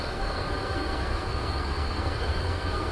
France, Auvergne, WWTP, night, insects, binaural
Moulins, France, 22 May 2011, ~01:00